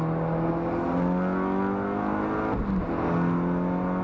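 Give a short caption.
Audi TT 8N's turbocharged 1.8-litre four-cylinder (1.8T with a BorgWarner EFR 6758 turbo) accelerating through the gears, heard from inside the cabin.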